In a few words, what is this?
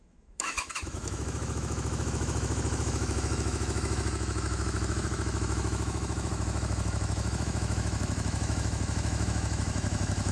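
motorcycle engine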